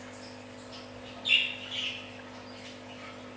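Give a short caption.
A flock of budgerigars chattering and squawking.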